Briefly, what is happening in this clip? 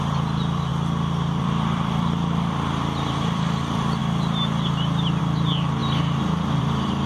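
Ingersoll 7020 garden tractor's engine running steadily as it pulls a two-bottom trip plow through sod.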